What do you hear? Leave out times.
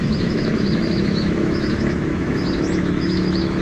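Small bird chirping in quick repeated short notes over a faint low background rumble.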